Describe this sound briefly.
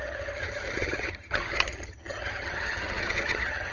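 Electric motor and gear drive of an RC rock crawler whining steadily as it crawls over rocks and leaves, picked up by a camera mounted on the truck, with rumble and knocks from the rough ground.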